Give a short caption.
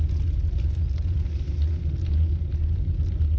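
Low wind buffeting and road rumble on a handlebar-mounted camera's microphone as a road bike climbs.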